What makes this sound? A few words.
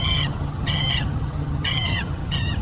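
bird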